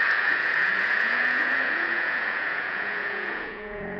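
Model rocket motor burning with a loud, steady hiss that fades away a little before the end as the motor burns out. Onlookers' voices rise under it and come through more clearly once the hiss drops.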